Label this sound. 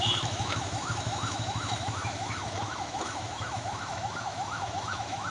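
siren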